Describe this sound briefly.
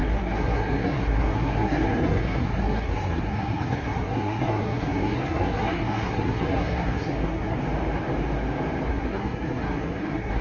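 Running noise inside a Yokohama Municipal Subway 3000S car with Mitsubishi IGBT-VVVF control, heard as a steady rumble of wheels on rail while the train travels at speed.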